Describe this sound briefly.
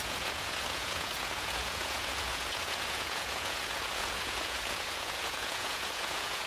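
Steady rain falling on a tarp overhead, an even patter with the odd sharper drop.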